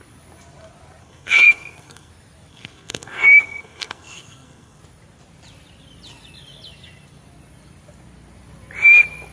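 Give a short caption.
White (pale) francolin calling.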